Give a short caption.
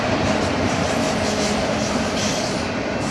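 BNSF double-stack intermodal freight train rolling past, a steady rumble and rattle of the container well cars.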